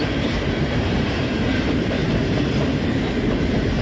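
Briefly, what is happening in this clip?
Covered hopper cars of a freight train rolling past at steady speed: continuous noise of steel wheels running on the rails.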